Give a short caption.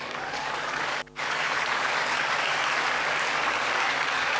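Audience applauding: many people clapping in a steady, dense patter.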